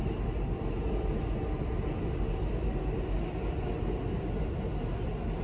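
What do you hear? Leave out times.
R160B Siemens subway train running at speed: a steady, loud rumble of wheels on rail with faint steady motor tones over it.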